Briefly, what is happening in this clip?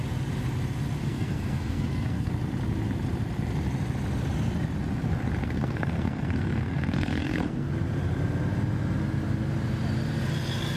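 Many motorcycle engines in a slow group ride.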